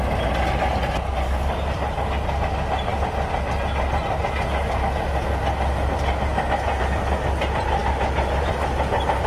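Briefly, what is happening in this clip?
Shantui crawler bulldozer's diesel engine running under load with the clatter of its steel tracks as it pushes a load of sand.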